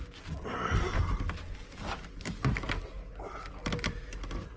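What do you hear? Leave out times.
Knocks, bumps and clatter of someone clambering onto wooden roof boards, kneeling on them and picking up hammers.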